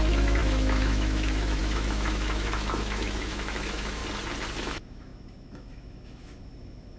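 Chicken karaage deep-frying in hot oil in a wok: a dense, steady sizzle as the pieces are lifted out. It cuts off suddenly about four and a half seconds in, leaving a much quieter room.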